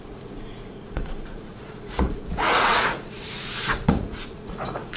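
A laminated plywood brace being handled on a plywood panel: wood knocks on wood about two seconds in and again just after four seconds, with a scraping rub of wood sliding over wood between the knocks.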